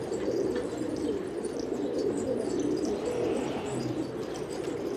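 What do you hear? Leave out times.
Many domestic pigeons cooing at once, a steady overlapping chorus of low coos.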